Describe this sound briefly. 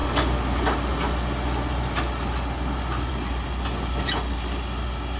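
Caterpillar 434E backhoe loader's diesel engine running under load while the front bucket pushes earth, with scattered sharp clicks and knocks in the first part.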